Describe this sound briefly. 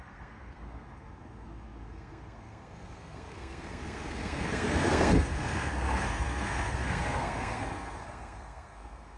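A train passing on the Midland Main Line.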